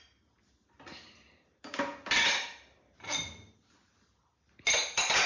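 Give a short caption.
Glass jars, glasses and other dishes clinking and clattering as they are handled and set down: a string of separate knocks, several ringing briefly.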